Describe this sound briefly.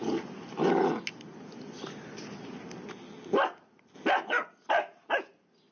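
Bernese mountain dog puppy barking.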